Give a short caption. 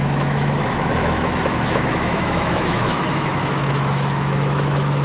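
Plastic toy trucks rolling over rough paving stones in a convoy: a steady rattling rumble with a low hum.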